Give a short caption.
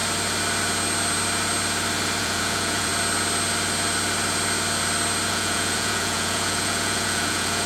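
Zanussi Jet System ZJ1217 washing machine on a spin-only cycle set to 1200 rpm, its motor and drum running with a steady hum and whine.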